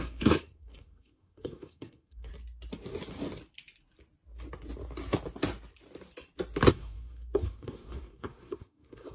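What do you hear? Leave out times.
Packing tape on a cardboard box being cut and torn open and the cardboard handled, in irregular scrapes, rips and taps with short pauses.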